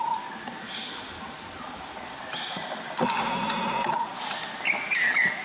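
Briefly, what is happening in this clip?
Sambar stags sparring, their antlers clacking and scraping in irregular knocks.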